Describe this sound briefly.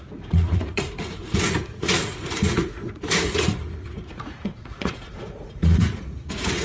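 Hands handling a stainless steel two-slice toaster.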